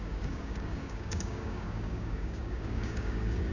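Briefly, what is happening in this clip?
A steady low mechanical hum and rumble with a faint pitched drone, and a few faint clicks.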